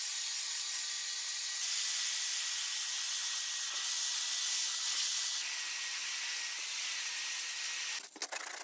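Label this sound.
drill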